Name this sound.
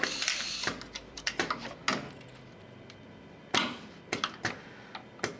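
sewing machine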